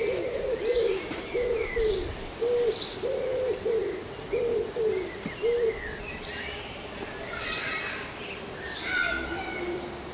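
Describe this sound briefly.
Birds calling.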